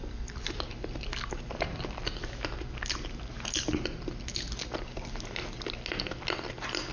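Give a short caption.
Close-miked eating of fruit and sweets: irregular wet biting and chewing, with sharp mouth clicks and smacks.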